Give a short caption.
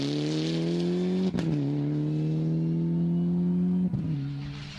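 Rally cars at full throttle, one after another: a Porsche 911, a Ford Fiesta S2000 and a Mitsubishi Lancer Evolution. Engines rev high and drop at each gear change, with sharp cracks between shifts and some tyre squeal.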